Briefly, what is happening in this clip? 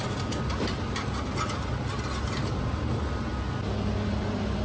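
Steady machine hum, with bursts of rapid scraping and knocking as a scraper works dough paste off the metal hook and rim of a spiral dough mixer.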